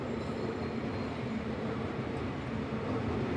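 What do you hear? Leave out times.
A long train of empty-looking open coal wagons rolling past close by: the steady noise of steel wheels on the rails.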